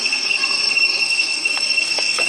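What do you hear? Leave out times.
Steady high-pitched insect drone from the surrounding forest.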